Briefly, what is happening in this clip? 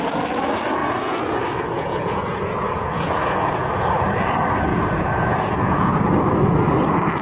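F-16 Fighting Falcon jet noise as the jet flies past: a loud, continuous roar whose pitch sweeps and shifts as it passes.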